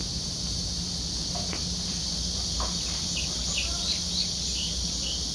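Cicadas buzzing in a steady, high chorus of summer heat, with a few faint short chirps over it in the middle.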